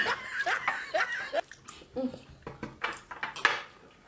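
A person laughing in short bursts with bending pitch, then a few breathy gasps near the end.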